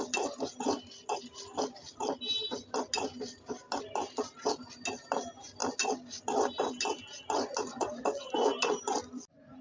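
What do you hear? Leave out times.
Black cumin seeds and dried red chillies stirred in a dry metal pan as they roast.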